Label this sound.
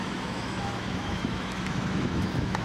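background rumble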